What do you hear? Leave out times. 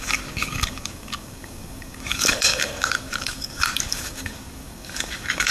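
Close-miked biting, crunching and chewing of an edible treat made to look like a Gucci shoe.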